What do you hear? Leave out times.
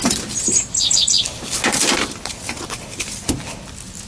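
A sturdy metal palette knife scraping dirt from the treads of a shoe sole in a series of short scrapes.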